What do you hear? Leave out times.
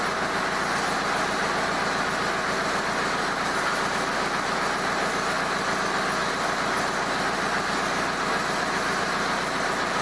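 Zetor 7245 tractor's four-cylinder diesel engine idling steadily and loudly.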